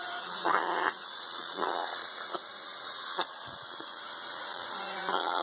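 African grey parrot, restrained in a towel, making raspy, noisy calls in bursts: a short one about half a second in, another about one and a half seconds in, and a longer one near the end. The calls are the sign of an upset, cranky bird being held for a nail trim.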